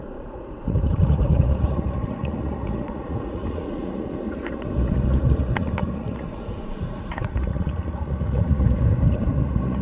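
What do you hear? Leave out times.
Underwater sound of a scuba diver breathing through a regulator.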